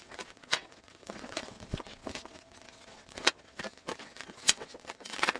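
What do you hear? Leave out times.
Irregular clicks, knocks and scuffing from hands and boots working on a steel torch-cutting table and duplicator as they are set up by hand.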